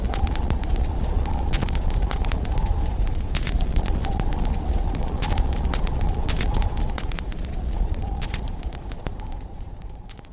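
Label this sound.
campfire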